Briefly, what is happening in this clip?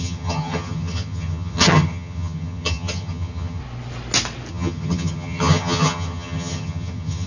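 Cardboard kit box being handled and opened: a few sharp knocks and taps.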